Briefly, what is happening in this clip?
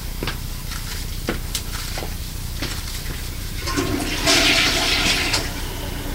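Water rushing through the house drain plumbing, as from a toilet being flushed.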